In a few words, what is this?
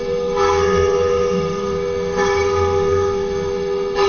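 bell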